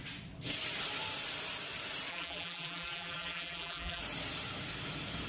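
Hot milk poured into a hot pan of ghee-roasted vermicelli, hissing and sizzling as it hits the pan. The hiss starts about half a second in and cuts off suddenly near the end.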